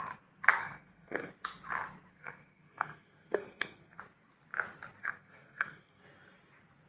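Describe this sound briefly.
Close-up biting and chewing of a thick, dark black piece that is powdery and soft with a thin crunchy outer layer.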